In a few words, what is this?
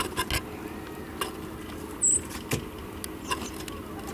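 clicks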